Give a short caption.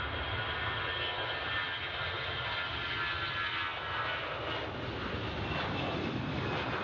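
Airbus A320-214's two CFM56-5B turbofans at takeoff thrust during the takeoff roll, lift-off and climb-out.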